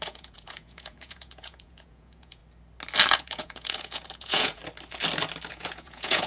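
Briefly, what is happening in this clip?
Trading-card pack wrapper being torn open and crinkled by hand.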